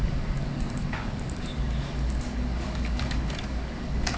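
Computer keyboard keystrokes and mouse clicks, a scattering of separate taps with the sharpest near the end, over a steady low hum.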